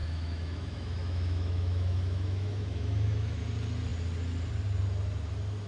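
Low, uneven rumble of a jet airliner passing high overhead, with a faint high whine that rises slowly in pitch.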